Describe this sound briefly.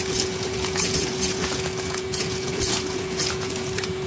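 Numatic Hetty HET 200A vacuum cleaner running with a steady motor whine as its metal wand sucks up small metal objects.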